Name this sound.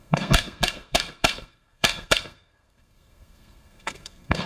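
pistol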